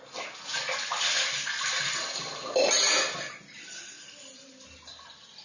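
Tap water running into a steel bowl, then a sharp clank of steel dishes about three seconds in that rings briefly.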